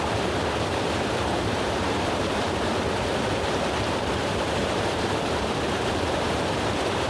Route du Châtelard, Liddes, Suisse - Torrents DAron in winter
A little river in Wallis (Swiss) under the ice and snow. A cold day -10c (14F). Record with a Zoom and rework at home.